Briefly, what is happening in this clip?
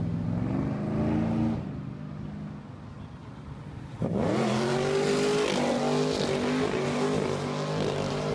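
Holden VE Commodore engine revving hard while the car slides with its rear tyres spinning, the revs rising and falling again and again.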